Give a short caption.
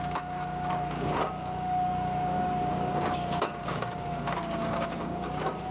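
Japa 365 firewood processor, driven by a Honda iGX700 V-twin engine, running under load with a steady hum and whine. Wood cracks and splinters repeatedly as logs are split.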